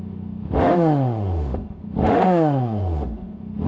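Yamaha MT-09's three-cylinder engine, its silencer baffle removed, idling and then revved three times in quick blips. Each rev jumps up sharply and falls back to idle over about a second.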